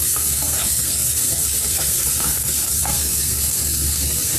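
Chopped onions sizzling in hot oil in a nonstick pan, stirred with a wooden spatula that gives a few light scrapes and taps. The onions are being fried until they turn glossy.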